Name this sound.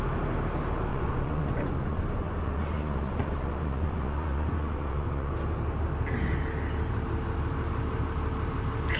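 machine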